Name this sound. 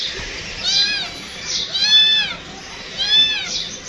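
cat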